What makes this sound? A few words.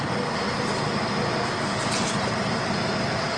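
train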